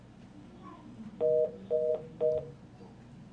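Telephone line tone: three short two-note beeps, evenly spaced about half a second apart, over a steady low background hum.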